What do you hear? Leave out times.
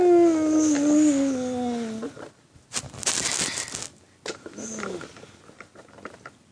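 A young girl's voice making play sounds.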